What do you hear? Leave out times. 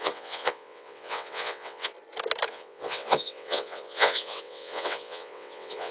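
Irregular small clicks, taps and rattles of a hand tool and hard plastic interior trim being worked at a car's centre console.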